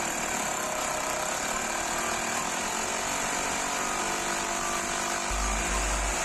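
Planet Power electric rotary hammer drill boring into a concrete floor with a masonry bit, drilling the hole for a wedge anchor. It starts at once and runs steadily.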